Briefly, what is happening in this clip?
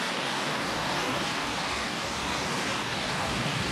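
Typhoon storm: a steady rushing hiss of heavy rain and wind.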